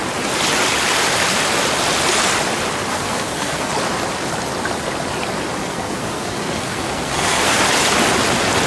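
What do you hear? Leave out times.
Small waves washing onto a sandy beach.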